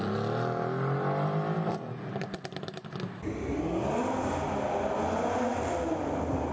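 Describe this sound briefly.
Mercedes-AMG GT R's twin-turbo V8 accelerating away, its pitch rising.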